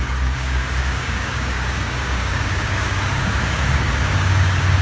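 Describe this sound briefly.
Steady rain during a thunderstorm, heard as an even hiss.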